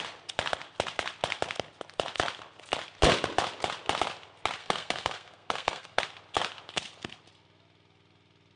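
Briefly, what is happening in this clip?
Batteria alla napoletana: chains of firecrackers strung along fuse lines going off in rapid volleys of sharp cracks that swell in waves.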